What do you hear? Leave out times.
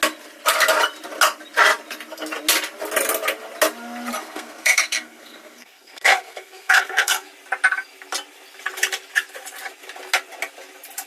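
Stainless steel kitchen storage containers clanking and clinking against each other and the counter as they are handled and set down, in many irregular knocks.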